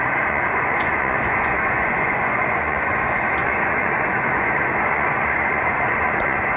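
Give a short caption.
Yaesu FT-847 transceiver's receiver hiss from its speaker in upper-sideband mode on 432 MHz, steady and cut off above the treble by the sideband filter. The EME antenna array is aimed at the sun, so the hiss is solar noise lifting the receiver's noise floor. Faint, irregular ticks sound now and then.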